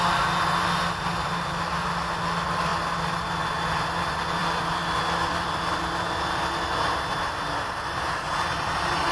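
Quadcopter's electric motors and propellers humming steadily as it descends to land, with a low hum and a faint high whine.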